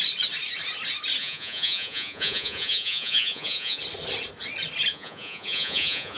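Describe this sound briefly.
A flock of caged budgerigars chattering continuously, a dense mix of many high warbling and chirping calls overlapping without a break.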